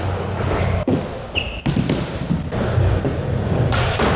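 Skateboards in a large indoor skatepark: wheels rolling and grinding along ledges, with a few sharp board clacks and landings about a second in, near two seconds and near the end.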